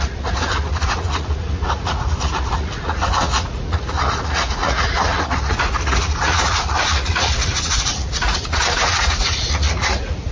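Paintbrush bristles brushing over a stretched acrylic canvas in soft, irregular strokes as the paint is softened and blended. Faint, and stopping shortly before the end.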